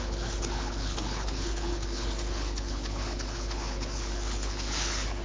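A felt duster wiping across a whiteboard, a soft rubbing swish with a louder stroke about five seconds in, over a steady low hum.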